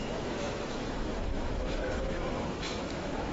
Gabriel Péri / Franklin, Saint-Denis, France - Outside Carribean Restaurant, 32 R. Gerard Péri
This recording is one of a series of recording mapping the changing soundscape of Saint-Denis (Recorded with the internal microphones of a Tascam DR-40).